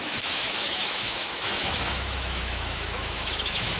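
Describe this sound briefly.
Bush ambience: short, repeated high bird chirps and a few faint clicks over a low hiss.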